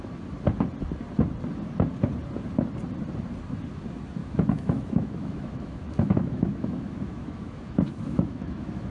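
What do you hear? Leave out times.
Aerial fireworks shells bursting: an irregular string of sharp bangs, some in quick clusters, over a steady low rumble.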